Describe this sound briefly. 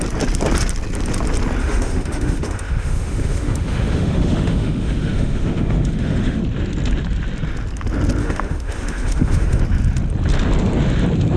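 Cube Stereo 150 full-suspension mountain bike descending a rocky dirt trail at speed: wind buffets the action camera's microphone while the tyres crunch over loose stones and the bike rattles, with many sharp knocks.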